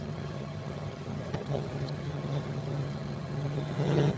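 Steady hum and hiss of room noise, with faint clicks and rubbing from a plastic action figure being handled and turned in the hand. A brief louder rustle comes about four seconds in.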